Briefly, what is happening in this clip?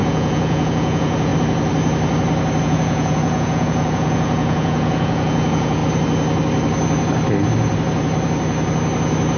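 Candy front-loading washing machine drum spinning with two bathrobes during a spin cycle: a steady motor hum with a faint high whine, holding at an even speed.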